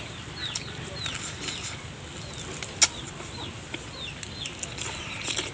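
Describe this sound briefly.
Birds chirping in the background, a steady run of short, high, falling chirps, mixed with the chewing and mouth sounds of someone eating pork and rice by hand.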